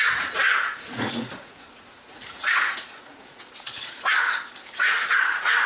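Small dog barking at a yoyo in a string of short, high, excited barks, about eight of them, with a pause of a second or two in the middle.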